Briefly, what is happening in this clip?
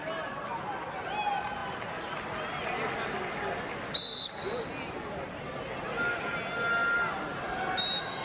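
Arena crowd chatter and shouted voices around a wrestling mat.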